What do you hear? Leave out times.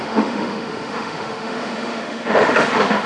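Hyundai 220 excavator working: diesel engine and hydraulics running steadily.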